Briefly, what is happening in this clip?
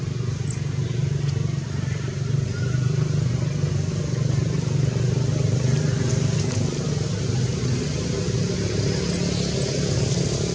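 Steady low drone of a motor running.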